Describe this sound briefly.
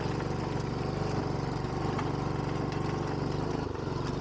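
Grillo walk-behind tractor's engine running steadily under load while its rotary tiller churns through the soil.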